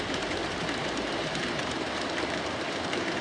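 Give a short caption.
OO gauge model trains running on the layout: a steady rattling hiss of small metal wheels rolling on the rails.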